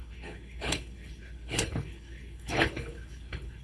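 A spoon scraping and knocking against a ceramic bowl while stirring thick salt-cod fritter batter, four short strokes about a second apart.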